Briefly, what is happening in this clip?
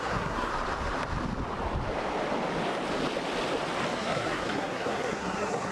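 Wind buffeting the microphone.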